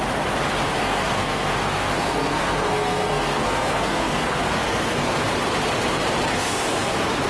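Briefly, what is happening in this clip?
Diesel semi-trucks idling steadily around a truck-stop fuel island. Two sharp hisses of compressed air from a truck's air brakes cut through.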